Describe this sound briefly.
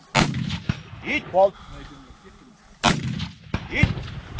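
Rifle shots from a firing line of hunting rifles.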